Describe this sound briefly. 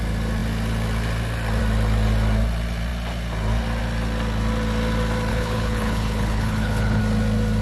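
Heavy diesel engine of earthmoving machinery running steadily, its pitch dipping briefly a few times as it takes load.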